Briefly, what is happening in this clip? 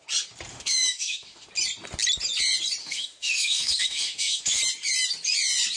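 A pair of peach-faced lovebirds giving rapid, harsh, chattering squawks over and over, with a few sharp knocks in between.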